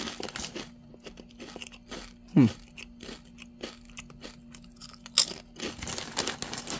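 Chewing thick kettle-cooked potato chips: irregular sharp crunches, with a brief falling tone, like a short voice sound, about a third of the way in.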